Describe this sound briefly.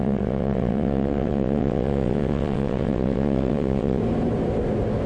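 Vehicle driving on a gravel road: a steady engine note under the rumble and crunch of tyres on gravel.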